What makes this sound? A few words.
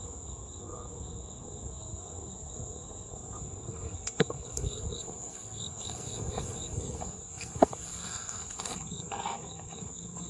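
beagle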